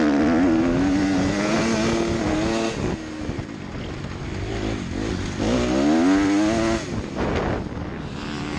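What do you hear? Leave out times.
Kawasaki KX250F's four-stroke single-cylinder engine ridden hard, its pitch climbing again and again as it accelerates and falling back as the throttle is closed, with a few brief lulls.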